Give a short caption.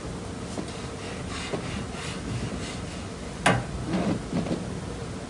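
Greased brass tuning slide of a tuba being worked in and out by hand, giving a few short, light metallic clicks and knocks.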